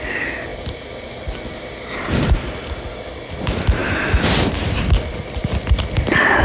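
Irregular soft taps and knocks of fingers on a tablet touchscreen while objects are dragged and resized, with a louder low thump near the end.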